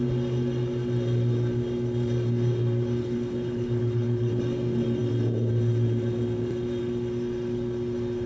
Greentree Substation, St. Louis, Missouri, USA - Greentree Substation
Recording of electric substation at end of Greentree Park. Also hum of overhead power lines and passing planes.